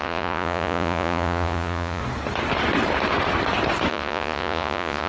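Fireworks crackling: a dense stream of rapid small pops that thins out about one and a half seconds in, then picks up again.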